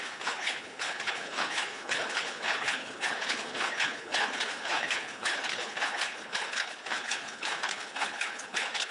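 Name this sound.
power loom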